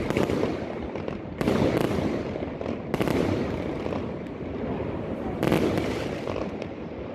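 Fireworks bursting overhead: four loud bangs at uneven intervals, each trailing off in a long, dense crackle and rumble that overlaps the next.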